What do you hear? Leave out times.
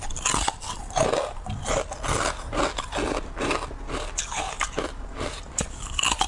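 Carbonated ice being bitten and chewed close to a clip-on microphone: a continuous run of sharp cracks and crunches.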